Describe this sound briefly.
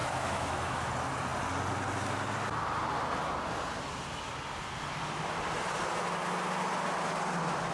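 Classic cars and hot rods driving past one after another at low speed, engines running.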